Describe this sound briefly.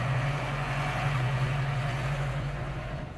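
Massey Ferguson 6616 tractor's diesel engine running close by as the tractor drives slowly past, a steady low drone.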